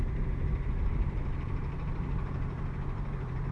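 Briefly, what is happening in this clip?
Motorcycle engine running at low speed, a steady hum over road and wind noise.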